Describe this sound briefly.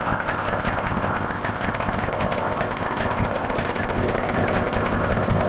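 John Deere Model D's two-cylinder engine running, its exhaust beating in a fast, even pulse.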